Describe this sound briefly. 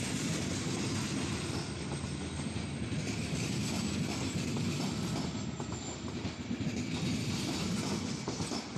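Passenger coaches of a departing train rolling past on the track, a heavy rumble with wheels clicking over rail joints and points. The sound fades steadily as the train draws away into the distance.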